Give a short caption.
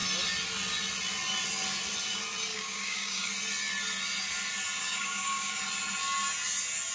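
Electric angle grinder grinding an aluminium alloy car wheel rim at a crack, running steadily under load.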